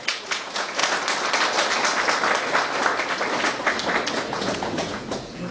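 Audience applauding: separate claps at first, quickly building into steady applause, then thinning out near the end.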